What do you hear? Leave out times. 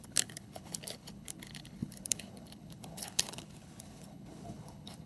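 Scissors cutting paper by hand, with short, irregular snips and blade clicks.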